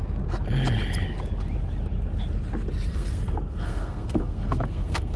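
Steady low rumble of a boat engine on the water, with scattered light clicks and knocks.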